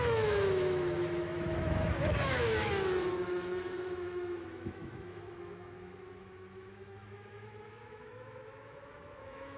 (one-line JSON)
{"title": "Brands Hatch GP Circuit, West Kingsdown, Longfield, UK - world superbikes 2004 ... supersport practice ...", "date": "2004-07-31 10:00:00", "description": "world superbikes 2004 ... supersport 600 practice ... one point stereo mic to minidisk ... time approx ...", "latitude": "51.35", "longitude": "0.26", "altitude": "151", "timezone": "Europe/London"}